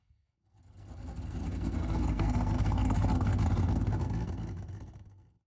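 A loud engine rumble that swells up from about a second in, peaks midway and fades away, stopping shortly before the end.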